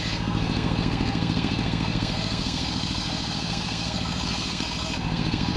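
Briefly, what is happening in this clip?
Engine-driven table circular saw running steadily as it rips a waru (sea hibiscus) plank, the engine's even rapid pulsing under a continuous hiss of the blade.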